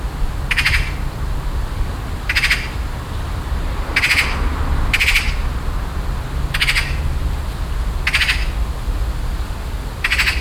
cologne, weiden, rilkestrasse, elster
elster in baum in einem garten, laut signal gebend, ein pkw fährt vorbei, das rauschen des windes in den birkenbäumen
soundmap nrw - social ambiences - sound in public spaces - in & outdoor nearfield recordings